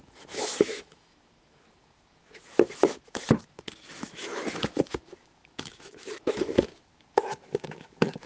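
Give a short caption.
Paperback manga volumes being handled on a shelf: fingers brushing, tipping and tapping the spines, giving clusters of clicks, taps and rustles.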